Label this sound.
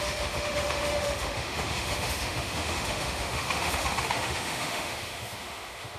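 train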